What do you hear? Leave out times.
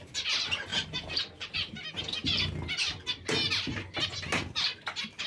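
Captive zebra finches and society finches calling, a busy run of short chirps, with frequent quick wing flutters.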